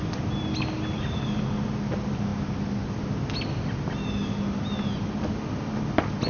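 Songbirds chirping repeatedly, short high calls that slide downward, over a steady low hum. A single sharp click comes about five and a half seconds in.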